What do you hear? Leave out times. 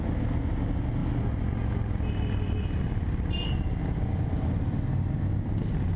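A BMW F800GS parallel-twin motorcycle riding steadily in traffic, its engine mixed with constant wind rush on the helmet or body-mounted camera.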